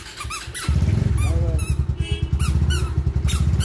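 Motorcycle engine starting about a second in, then idling with a fast, even low beat.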